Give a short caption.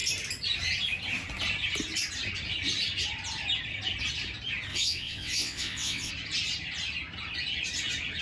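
A flock of aviary lovebirds, Fischer's lovebirds among them, chirping continuously: a dense chatter of many short, high calls overlapping without a break.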